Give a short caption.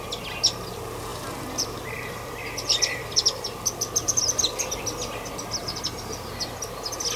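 Sparrows chirping.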